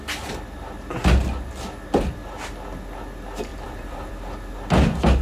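Knocks and clunks of an aluminium V8 cylinder head being handled and set down on a workbench: a thump about a second in, a lighter knock shortly after, and a quick run of three louder knocks near the end.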